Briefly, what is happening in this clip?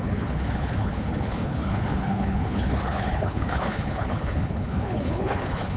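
Steady outdoor background rumble at a rooftop pool.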